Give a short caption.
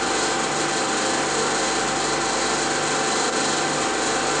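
Film projector running: a steady mechanical whir with an even, repeating low pulse underneath.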